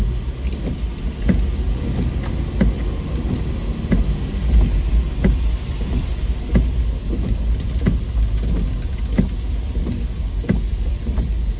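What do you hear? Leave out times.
Car driving, heard from inside.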